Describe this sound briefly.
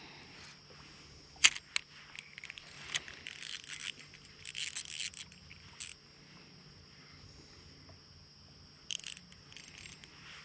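Handling noise from a spinning rod and reel being worked: scattered clicks and short scrapes over a faint steady hum.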